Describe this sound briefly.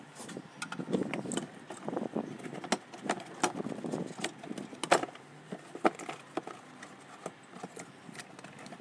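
Plastic trunk side trim and its clips on a BMW E38 being handled and pulled loose by hand.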